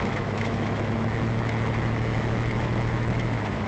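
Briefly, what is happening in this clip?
Car driving along a road, heard from inside the car.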